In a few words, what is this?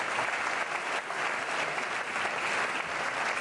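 audience applause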